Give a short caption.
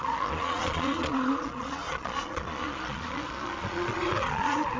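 A car engine revving up.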